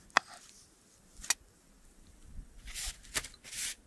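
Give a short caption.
Scattered sharp clicks and knocks, about half a dozen.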